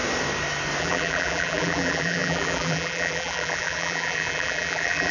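Aimex D7 1800-watt electric high-pressure washer running steadily, its motor and pump giving a constant hum and whine, while the jet hisses against a car's paintwork and glass.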